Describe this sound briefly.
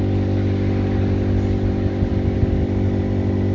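A steady low machine drone with many even overtones, unchanging in pitch. Wind buffets the microphone in gusts in the later part.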